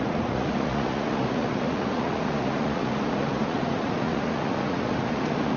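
787-series electric train standing at the platform, its auxiliary equipment running: a steady rushing hiss with a low steady hum.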